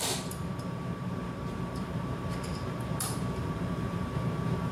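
Small DC tape-drive motor of a cassette-deck mechanism running steadily while overdriven on pulsed DC from a variac and bridge rectifier: a steady hum with a thin, even whine. Two short sharp clicks come about a quarter second in and about three seconds in.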